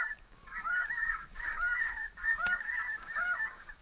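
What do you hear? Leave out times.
Snow goose calls.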